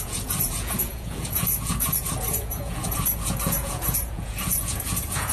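Curved hand blade shaving the peel off raw kohlrabi bulbs: irregular short crisp scrapes and cuts, several a second.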